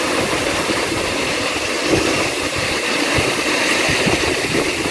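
Small waves breaking and washing up a sandy beach, a steady surf hiss, with wind rumbling on the microphone.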